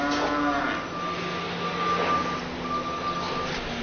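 A Holstein heifer moos once, a call of about a second right at the start. Under it and after it run a steady low hum and a thin high tone that comes and goes.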